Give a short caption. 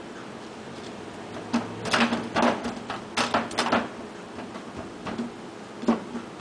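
A hand patting and pressing a dry spice rub into raw steaks on a ceramic plate, making irregular clusters of short taps and clicks.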